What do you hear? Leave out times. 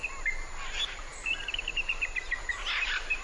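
Wild birds chirping and whistling.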